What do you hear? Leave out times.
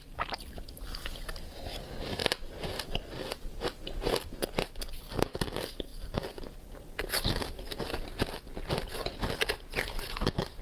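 Close-miked chewing of shaved ice coated in matcha and milk powder.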